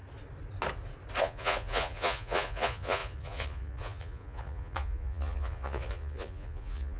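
Masala box and its small spice containers being handled and opened: a quick run of sharp clicks and knocks, about three a second, from about half a second in until a little past the middle, with a few more near the end, over a steady low hum.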